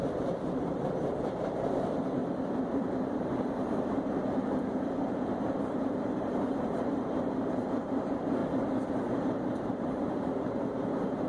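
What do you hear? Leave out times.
Vintage R1/R9 subway car running on the line, heard from inside the car: loud, steady rumble of wheels and running gear with a steady hum.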